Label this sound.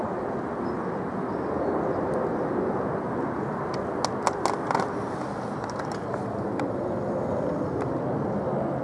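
transport noise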